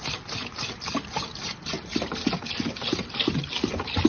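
Phosphoric-acid metal prep poured from a plastic jug into a plastic tote over a steel hood hinge, splashing. From about a second in, the jug glugs in short regular pulses, two or three a second.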